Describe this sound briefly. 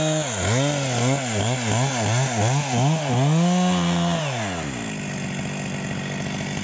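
Two-stroke chainsaw cutting into the trunk of a dead standing pine.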